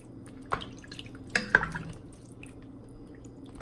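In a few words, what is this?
water drip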